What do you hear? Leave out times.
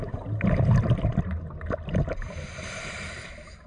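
Scuba diver breathing through a regulator underwater.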